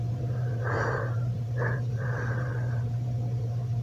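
A steady low hum, with three short breath-like puffs of noise: one about half a second in, a brief one near the middle, and a longer one soon after.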